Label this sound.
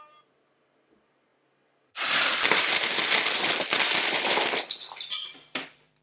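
Lego bricks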